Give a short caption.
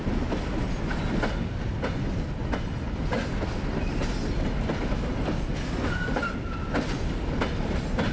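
Freight train of coal gondolas and hopper cars rolling steadily past: a constant low rumble with the wheels clicking irregularly over rail joints.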